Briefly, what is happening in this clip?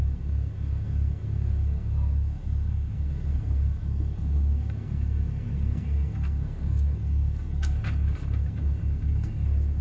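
Off-road SUV engine and drivetrain rumbling low and steady at crawling speed on a rough dirt trail.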